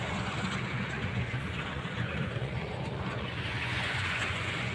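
Engine of a Mahindra paddy harvester running steadily, a continuous low drone. Around four seconds in there is a brief rustling hiss of a hoe scraping through dry grass.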